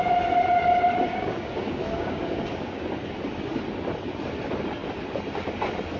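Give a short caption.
Passenger train running at speed, heard from an open coach door: a steady rumble of wheels on the rails with occasional clacks over rail joints.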